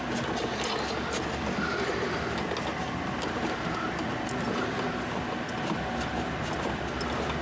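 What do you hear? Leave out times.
Scattered light clicks and taps of a hand wrench on metal engine fittings as a check valve is fitted into a hose line, over a steady low hum.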